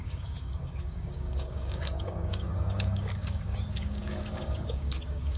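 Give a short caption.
Flies buzzing steadily around the food. Scattered short crunches and clicks from fresh cabbage and lettuce leaves being torn and chewed.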